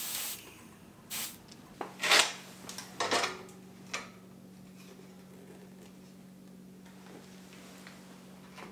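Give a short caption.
Clicks and rubbing as a tyre is worked onto a bicycle rim.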